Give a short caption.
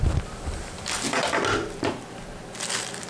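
Scattered rustling and light handling noises from hands and objects on a workbench: short, irregular scuffs and crinkles with gaps between them.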